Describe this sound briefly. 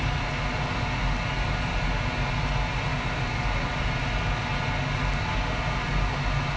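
Steady, loud mechanical roar of a restaurant kitchen's wok station, with a deep rumble and a constant hum of several steady tones that does not change.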